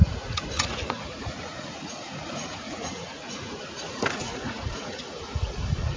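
Metal camp cups and a coffee pot handled at a campfire: a few sharp clicks and clinks about half a second in and again past the middle, with a low thump near the start.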